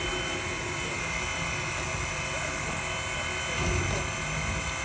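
Steam locomotive standing with steam hissing steadily, a thin high whine running through the hiss.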